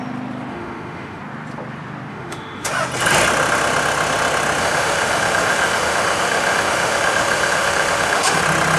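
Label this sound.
skid steer engine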